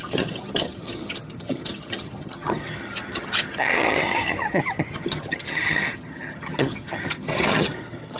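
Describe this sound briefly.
Scattered knocks, clicks and rattles of fishing rods and gear being handled in an aluminum jon boat.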